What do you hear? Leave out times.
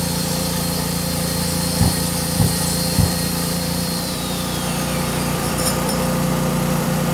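Dustless concrete grinder with a vacuum shroud running over the concrete pool collar, grinding out surface imperfections, over a steady low hum.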